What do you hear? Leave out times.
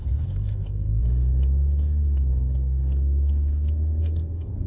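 Car being driven, heard from inside the cabin: a loud, low engine and road rumble that shifts in pitch a few times.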